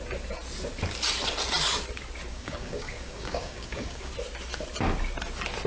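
Paper rustling and small clicks as a greeting-card envelope is torn open and handled, with a short louder rustle about one and a half seconds in and a sharp click near the end, over a steady low hum.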